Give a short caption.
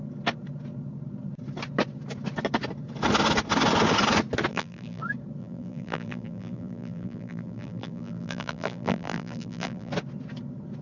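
Scattered clicks and taps of small metal parts and wires being handled as a capillary thermostat and fan are fitted and wired, over a steady low hum.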